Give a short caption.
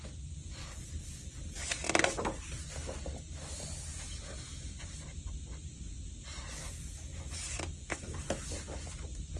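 Coloring-book pages being turned and smoothed by hand.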